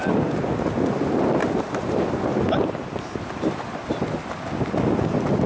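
Wind buffeting the camera microphone, a steady low rumble, with two short sharp clicks about one and a half and two and a half seconds in.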